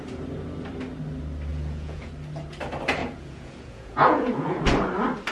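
Dogs making vocal 'talking' noises, louder and more frequent from about three and a half seconds in.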